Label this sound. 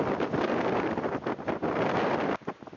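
wind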